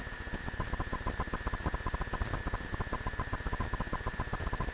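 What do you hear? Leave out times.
Steady rapid crackling static with a faint steady high whine.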